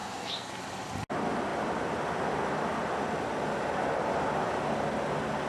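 Steady outdoor background noise of road traffic, broken by a momentary drop to silence a little over half a second in, after which it runs on somewhat louder.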